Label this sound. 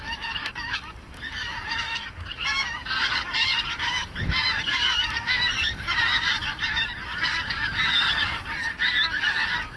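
goose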